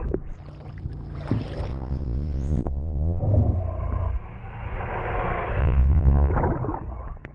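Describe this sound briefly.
Remora Solo rotary hull-cleaning brush running underwater, scrubbing thick slime and algae off a boat's hull, its motor and spinning brush heard through the water.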